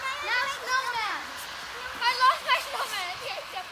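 A young child's high-pitched voice chattering and calling out in play, with its pitch sliding up and down in short phrases.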